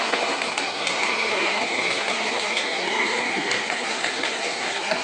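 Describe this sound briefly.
Seibu 20000-series electric train pulling in and passing close by. Its inverter motor whine falls steadily in pitch as it slows, and its wheels click over the rail joints.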